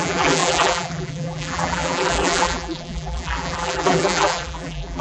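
Squeegee pushed in strokes through a soaked shag rug, squeezing out foamy dirty water: a wet swish with each stroke, about three strokes in all.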